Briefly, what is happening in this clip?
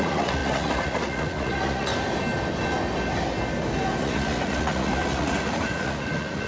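Manifest freight train rolling past at trackside: a steady rumble of wheels over the rails with clickety-clack from the passing cars.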